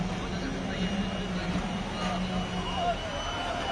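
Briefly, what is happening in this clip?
A steady low engine hum with a thin high whine that slowly rises in pitch, over a background of many people talking.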